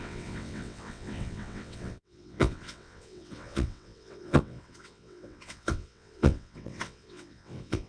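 A wood fire burning under a kettle, then, after an abrupt cut about one and a half seconds in, two long wooden pestles pounding steamed glutinous rice in a stone mortar. The pestles strike in turn, giving a dull thud roughly every two-thirds of a second.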